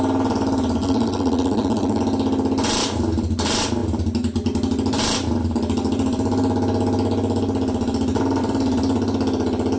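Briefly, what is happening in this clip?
Suzuki Van Van's single-cylinder four-stroke engine running through a full Black Widow exhaust with no silencer, a straight pipe, on which it runs poorly.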